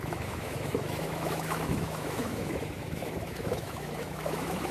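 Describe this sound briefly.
Small waves washing against the rocks of a seawall in soft, irregular swells, with wind buffeting the microphone.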